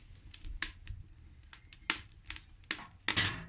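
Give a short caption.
Wood fire burning in a small steel wood stove: irregular crackling with sharp pops, a few of them much louder.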